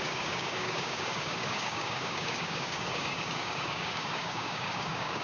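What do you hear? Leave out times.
Miniature steam locomotive hauling a passenger train past on narrow-gauge track.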